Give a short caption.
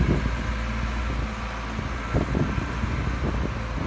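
Caterpillar 428 backhoe loader's diesel engine running steadily as the machine moves off.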